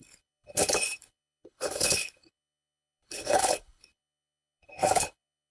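Black plastic toy bricks clattering and clinking against a ceramic mortar bowl as a wooden pestle is pushed into them, in five short bursts about a second or a little more apart.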